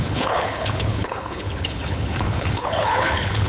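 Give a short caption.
Tennis rally.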